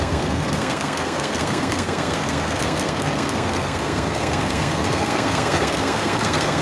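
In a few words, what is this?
rain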